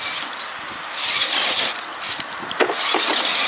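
Bogger RC rock crawler's electric drivetrain whirring in two bursts as it climbs a boulder, with its tyres scrabbling and a few sharp knocks on the rock about two and a half seconds in.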